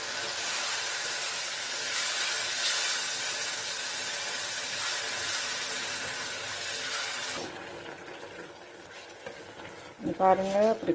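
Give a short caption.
Onion flower stalks frying in a hot non-stick pot, sizzling steadily as spoonfuls of curd go in.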